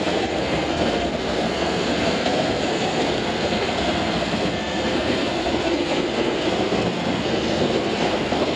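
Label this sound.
train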